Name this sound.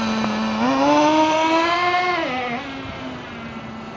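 RC car engine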